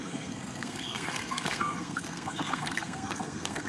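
Water and fish pouring out of a tipped plastic bucket into a shallow mud hole, trickling and splashing, with a sharper splash near the end.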